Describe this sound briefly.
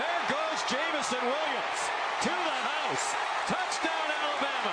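Football TV broadcast audio: a commentator's voice, mostly not made out, over steady, dense stadium crowd noise. It ends with an abrupt cut.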